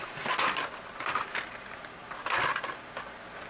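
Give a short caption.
Hot Wheels blister-card packages and a cardboard shipping case being handled: scattered rustles and light plastic-and-cardboard knocks.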